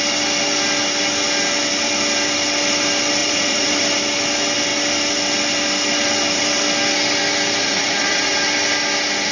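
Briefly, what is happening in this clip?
CNC router spindle running at high speed while its bit carves a relief pattern into a wood panel: a steady whine with several tones over the cutting noise. The tones shift a few times as the bit moves through the cut.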